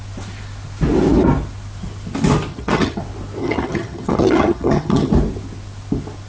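A series of soft knocks and clunks from objects being handled, about seven in all, the loudest a little before four and a half seconds in, over a steady low hum.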